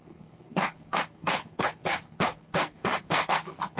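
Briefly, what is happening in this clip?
Scratching and rustling as a colourful toy is rubbed and wiggled across a play mat.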